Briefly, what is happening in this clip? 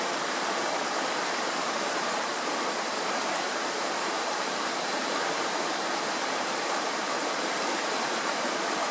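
Kirowa Woda, a Tatra mountain stream, rushing over rocks in shallow white-water riffles: a steady, even rushing with no breaks.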